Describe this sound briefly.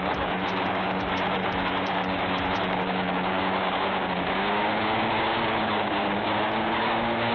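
Homemade drone's electric motors and propellers whining loudly and steadily, heard close up from the camera mounted on the drone.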